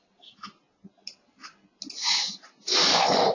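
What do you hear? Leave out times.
Scattered soft clicks of a computer mouse and keyboard.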